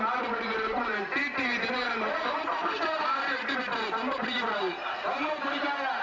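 A man's voice talking without a break.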